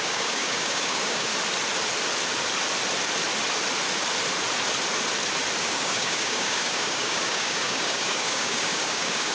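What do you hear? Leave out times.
Strong river cascade: white water rushing steadily over rocks.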